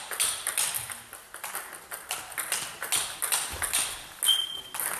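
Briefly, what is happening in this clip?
A table tennis rally.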